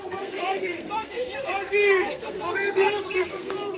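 Many children's voices shouting and calling out at once across a football pitch, high-pitched and overlapping, loudest about halfway through.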